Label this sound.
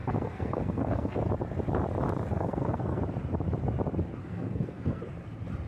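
wind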